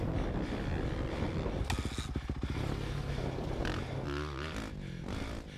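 Dirt bike engine revving hard, its pitch rising and falling as the throttle is worked.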